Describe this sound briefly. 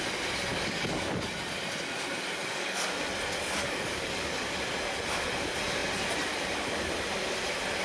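Container freight train wagons rolling steadily past on the rails, a continuous loud run of wheel and wagon noise with a thin high ringing tone riding on it.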